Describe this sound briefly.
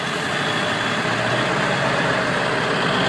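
A motor vehicle's engine running.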